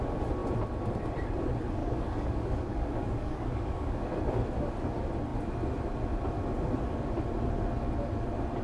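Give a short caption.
JR East 205 series 600-subseries electric multiple unit heard from on board while running at steady speed: a continuous low rumble of wheels on rail, with a steady hum from the running gear that holds one pitch.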